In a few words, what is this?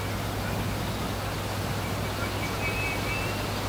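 waterfall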